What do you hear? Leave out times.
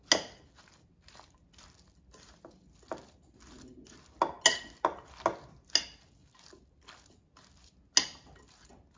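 Metal fork stirring and tossing a dressed salad in a glass mixing bowl.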